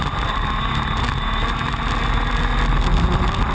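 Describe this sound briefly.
A KZ2 shifter kart's TM 125 cc two-stroke engine running hard at racing speed, heard from on board the kart.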